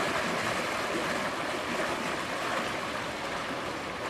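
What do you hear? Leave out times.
Steady rush of floodwater: a swollen river flowing fast across a flooded road.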